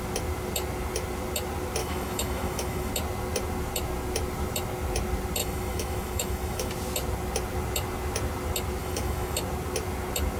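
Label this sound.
turn signal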